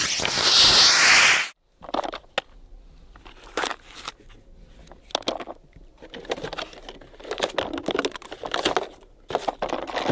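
Firework rockets burning on the roof of a toy car with a loud, even hiss that cuts off suddenly about one and a half seconds in. After that come scattered clicks, scrapes and crinkles of hands handling a plastic toy car on asphalt.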